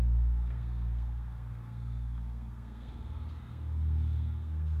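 A deep, low rumbling drone with steady low tones, swelling and easing every second or two.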